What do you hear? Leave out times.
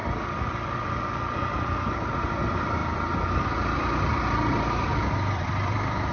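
Motor vehicle engine running steadily while driving, with a steady whine over a low rumble.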